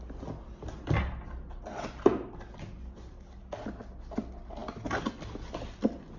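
A cardboard box being opened by hand: tape and flap peeled and pulled back, with rustling, scraping and scattered taps and knocks, the sharpest knock about two seconds in.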